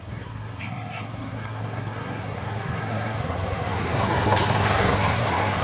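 A vehicle passing by: a road rumble that swells, loudest about five seconds in. Two short bird chirps about a second in.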